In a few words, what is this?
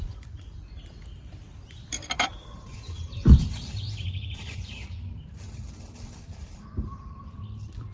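birds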